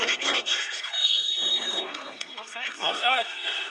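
High-pitched shouts and calls from players and spectators at a youth soccer game. A single steady, high whistle blast lasting about a second starts just after half a second in, typical of a referee's whistle stopping play.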